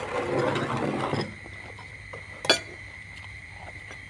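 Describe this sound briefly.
Spoons, plates and eggshells clinking and tapping now and then as balut eggs are peeled and eaten.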